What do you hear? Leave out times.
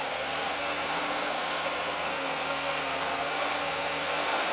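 Tree harvester's diesel engine running steadily, its pitch wavering slightly up and down.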